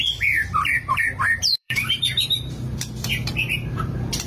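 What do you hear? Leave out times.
White-rumped shama (murai batu) singing its full repertoire: fast, varied runs of whistles, chatters and harsh squawky notes.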